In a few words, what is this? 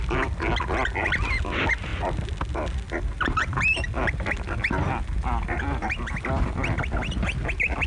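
piglet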